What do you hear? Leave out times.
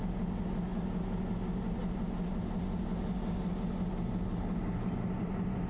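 Diesel switcher locomotive's engine running steadily up close, an even low drone.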